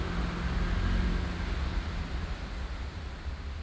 Zhonghe St., Shulin Dist., New Taipei City - Small alley
Small alley, Near rail station, Traffic Sound, Traveling by train
Sony PCM D50+ Soundman OKM II